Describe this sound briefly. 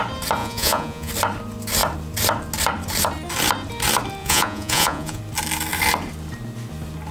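Chef's knife slicing an onion thinly on a bamboo cutting board.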